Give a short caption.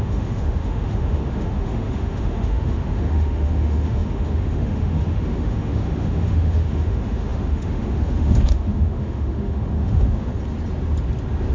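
Steady road and engine noise inside a moving car's cabin.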